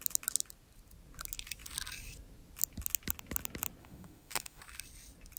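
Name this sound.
scratching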